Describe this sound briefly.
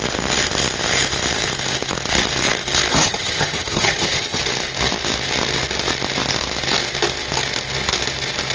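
Flux-cored wire-feed welding arc (0.045 flux-core wire) crackling steadily while the final cap bead is run.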